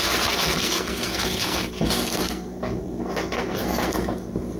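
Paper towel wiping a small glass pane in quick back-and-forth strokes, cleaning it with rubbing alcohol. The strokes stop about two seconds in, leaving only faint handling sounds.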